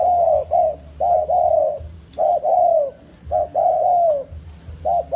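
Spotted dove cooing: four phrases, each a short note followed by a longer one that falls in pitch, the first phrase longer than the rest.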